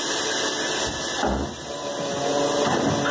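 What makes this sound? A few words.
paper cutter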